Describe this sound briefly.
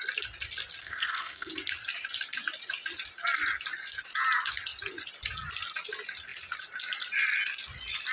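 Wet snowfall pattering and dripping: a steady patter of fine ticks and drops.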